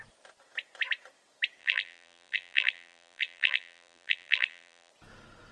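Common quail calling its three-note 'wet-my-lips' phrase, heard in Polish as 'pójdźcie żąć', five times in a row, about one phrase a second. Each phrase is one short note followed by a quick pair.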